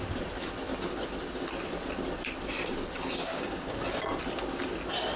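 Chopsticks clinking and scraping against a stainless steel frying pan of tteokbokki: a handful of short clicks and scrapes, mostly in the second half.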